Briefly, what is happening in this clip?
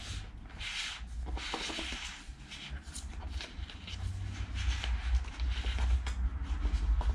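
Vinyl LP records in plastic sleeves being handled and shuffled: on-and-off rustling and crinkling of plastic with small clicks as the sleeves slide against each other.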